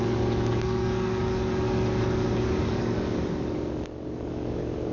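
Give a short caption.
Aventura II amphibian's pusher engine and propeller going from low power to full takeoff power.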